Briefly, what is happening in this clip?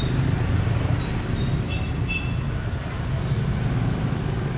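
Road traffic passing close by: a loud, steady low rumble of engines.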